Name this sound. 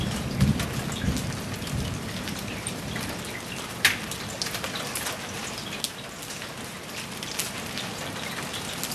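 thunderstorm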